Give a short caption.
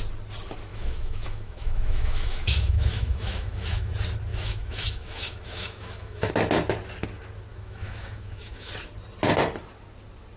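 Silicone spatula stirring dry milk powder and sugar in a plastic bowl: soft scraping and bumping of the bowl with light tapping.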